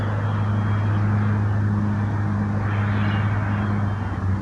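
A steady low hum over a faint, even outdoor background noise, with no clear individual events.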